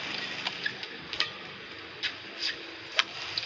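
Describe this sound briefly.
Badminton rally.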